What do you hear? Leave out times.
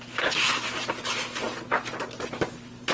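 Paper rustling and sliding as a printed game manual and rule sheets are lifted out of a cardboard game box and handled.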